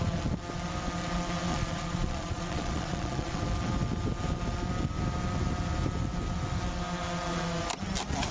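Quadcopter drone's propellers whining steadily in flight, with rushing wind noise on its microphone. About seven and a half seconds in, a series of sharp knocks and clatter as the drone crashes into the ground.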